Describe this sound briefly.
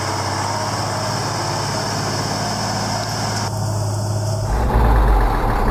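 Praga V3S truck's air-cooled 7.4-litre inline-six diesel running as the truck drives, a steady, loud clatter.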